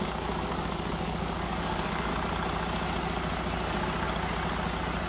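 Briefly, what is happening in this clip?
2018 Detroit Diesel DD13 12.8-litre inline-six diesel, out of the truck as a loose engine assembly, idling steadily, with one brief swell late on.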